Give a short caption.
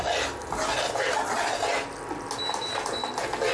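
Metal slotted spoon stirring and scraping a thick ghee-and-sugar halwa in a stainless steel pan, in quick rhythmic strokes.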